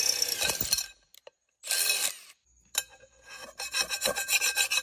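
A drill bit boring into the metal base of a frying pan in two short bursts. From about three seconds in come rhythmic rasping strokes of a metal scraper across the pan, a few strokes a second.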